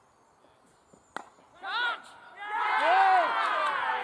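A single sharp crack of a cricket ball being struck at the crease about one and a half seconds in, followed by a short shout and then a long, loud, high-pitched shout from the players.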